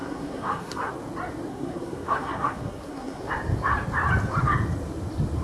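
Dog barking: a dozen or so sharp barks in short quick runs.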